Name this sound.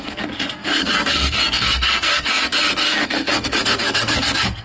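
sandpaper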